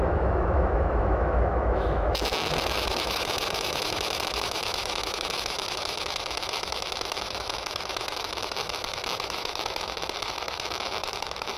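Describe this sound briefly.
MAG welding arc crackling and spattering as a steel fillet seam is laid, shielded with argon while CO2 is mixed in little by little from pure argon.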